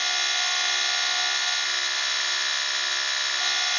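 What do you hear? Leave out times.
Small electric belt sander running steadily, with a small metal part held against its belt.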